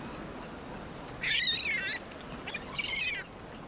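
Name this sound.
seabird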